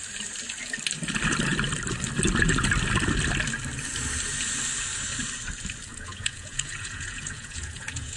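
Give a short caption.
Scuba diver breathing through a regulator, heard underwater.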